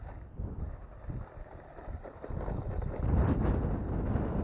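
A GPTOYS S926 1:12 scale 4WD RC truck driving over rough dirt, its electric motor and tyres running, with wind on the microphone. The sound gets louder about halfway through.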